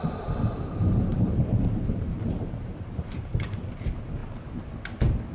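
A low, rumbling noise that slowly fades, with a few sharp clicks in the second half, the loudest about five seconds in.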